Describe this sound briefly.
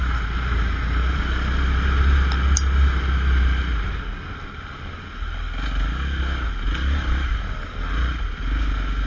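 Motocross dirt bike engine running under throttle, heard from a camera mounted on the bike, with heavy wind buffeting on the microphone.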